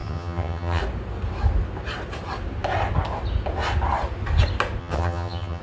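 Metal spoon stirring and scraping a thick mix of flour, warm milk and yeast in a small metal pot: a run of irregular scrapes and light clinks.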